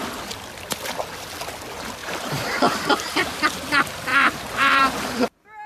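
Water sloshing against rocks, then a person's short, high cries in quick succession, the last ones rising, as a woman slips down a rock into the water. After a sudden cut, a single falling whistle-like tone.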